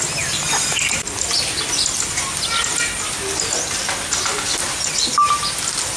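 Light rain with faint, scattered bird chirps. About five and a half seconds in, a single sharp, short note stands out as the loudest sound.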